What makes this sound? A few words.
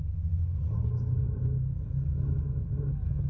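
jet ski engine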